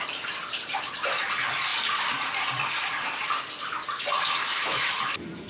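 Water running from a tap and splashing into a basin as someone washes under it, uneven with splashes. It cuts off abruptly near the end.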